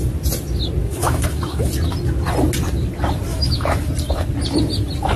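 Small birds calling with short, repeated high chirps and a few falling notes, faint over a low steady rumble.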